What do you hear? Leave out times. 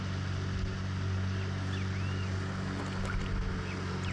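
A small motor runs at a steady pitch, driving the kayak along, with birds chirping now and then.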